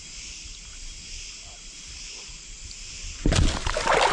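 Steady chirring of night insects, crickets among them. About three and a half seconds in there is a sudden sharp knock, followed by a brief scuffle of ragged noise.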